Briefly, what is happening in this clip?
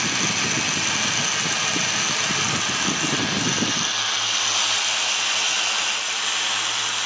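Small toy quadcopter's four electric motors and propellers spinning at low throttle on a bench test, including a freshly replaced motor, all running.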